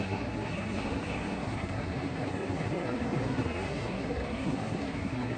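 Steady low rumble of room ambience in a large indoor shopping-centre hall, even in level with no distinct events.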